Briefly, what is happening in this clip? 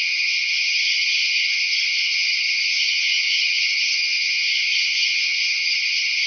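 Night chorus of crickets and katydids.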